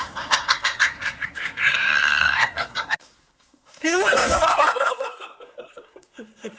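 A person laughing hard in rapid bursts, rising into shrieks, cutting off suddenly about two and a half seconds in; after a short gap, another loud voice-like cry.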